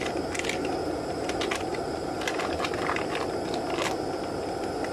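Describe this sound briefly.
Portable gas canister stove burning steadily under a camping kettle, an even rushing noise.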